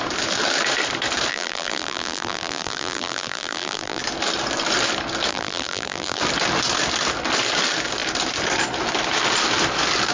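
Brass rifle casings poured by the handful from a plastic bag into a tumbler bowl, clinking and rattling against each other in a dense, uneven stream of metallic clicks as they land on corn cob media.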